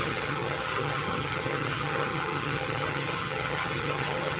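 Luffa and chicken in sauce simmering in a frying pan, a steady bubbling hiss, as it is stirred with a wooden spatula.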